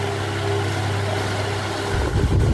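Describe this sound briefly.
Fujibin pedestal fan running, its motor humming steadily.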